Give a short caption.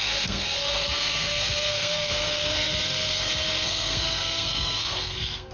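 TOPSHAK TS-ESD1 4 V cordless screwdriver running in reverse, backing a long wood screw out of a pine block.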